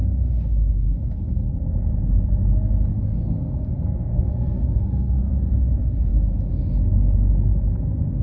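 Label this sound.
car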